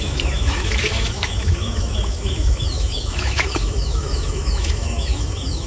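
Crickets trilling steadily at a high pitch, with a bird repeating short falling chirps about twice a second from around halfway through. A single sharp click comes about three and a half seconds in.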